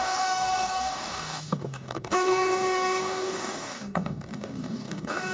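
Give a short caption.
Hand ratchet clicking and scraping on the seat's T40 floor bolts.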